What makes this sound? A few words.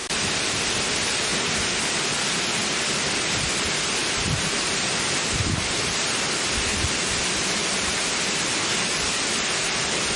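waterfall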